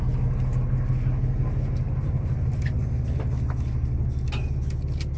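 Fishing boat's engine running steadily with a low hum, with a few faint clicks and knocks on deck.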